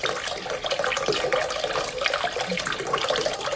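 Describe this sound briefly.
Small submersible-pump fountain's water jet splashing steadily back into a basin of water.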